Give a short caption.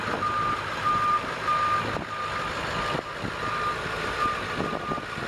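A 1998 International dump truck's T444 7.3-litre V8 diesel running as the truck is driven, with its backup alarm beeping steadily at one pitch while it reverses.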